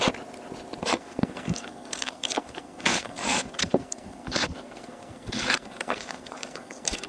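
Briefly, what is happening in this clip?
Irregular sharp clicks and scrapes of small metal hardware and tools being handled on a wooden workbench, over a faint steady hum.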